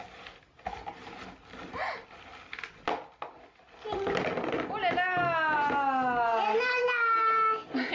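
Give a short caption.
Hard plastic pieces of a stacking toy clicking and knocking on a tabletop as they are pulled apart and set down, in short separate knocks.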